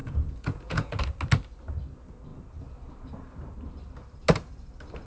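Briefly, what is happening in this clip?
Computer keyboard typing in short irregular bursts of key clicks, over a faint low hum.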